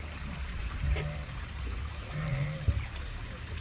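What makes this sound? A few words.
wildebeest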